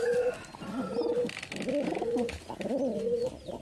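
Domestic pigeons cooing, a run of low coos, some held on one note and others rising and falling.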